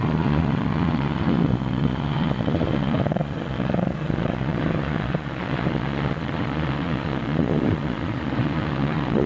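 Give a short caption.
Vintage single-cylinder motorcycle engine running at idle with a steady, fast chugging beat.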